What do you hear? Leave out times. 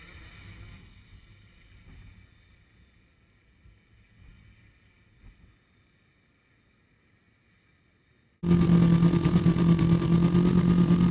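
Quadcopter's electric motors and propellers, heard up close from a camera mounted on its frame: a loud, steady buzzing drone whose pitch wavers slightly as the motor speeds adjust.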